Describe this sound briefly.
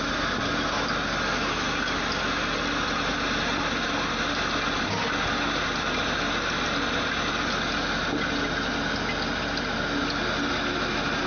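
Toilet tank refilling through a newly installed Korky universal fill valve: a steady hiss of water running into the tank.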